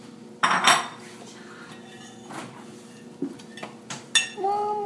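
Metal spoon clinking and scraping against a ceramic soup bowl, several separate sharp clinks, as a small child eats soup. A short vocal sound comes near the end.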